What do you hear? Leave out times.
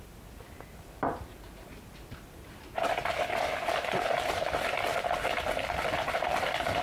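Wire whisk beating egg yolks and sugar in a plastic mixing bowl.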